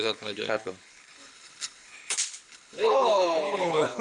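A single shot from a bolt-action pellet air rifle: one sharp crack a little over two seconds in.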